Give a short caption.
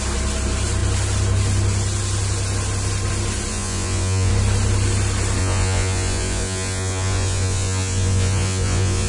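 High-pressure water jet hissing and splashing against the tyres and underbody of a mining haul truck, over a steady low drone of the pump machinery that drives it.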